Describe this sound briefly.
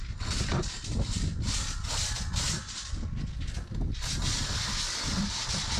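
Hand chain hoist being hauled, its chain clattering and clicking in rapid uneven runs as it cranks a panel up into a cut-out in a steel hull.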